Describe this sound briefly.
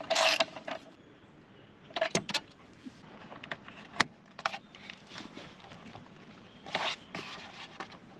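Hand-tool work fitting a car's brake duct: scattered clicks, knocks and scrapes of metal and plastic parts.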